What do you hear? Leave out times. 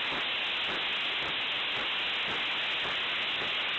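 Loud, steady rush of airflow on the RC plane's onboard camera microphone as the plane glides low over grass with its engine throttled back.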